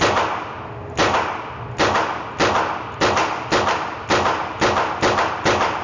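A Ruger GP100 .22 LR revolver fired double action, a string of about ten shots, spaced about a second apart at first and coming faster toward the end. Each shot rings out in the reverberant indoor range.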